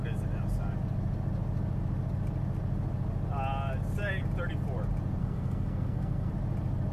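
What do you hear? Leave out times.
Semi truck's diesel engine running steadily at highway speed, heard from inside the cab as a loud, even low drone.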